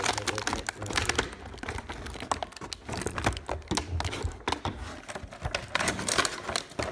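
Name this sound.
plastic packaging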